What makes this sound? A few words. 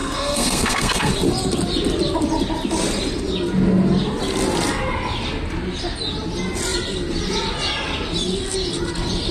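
pigeon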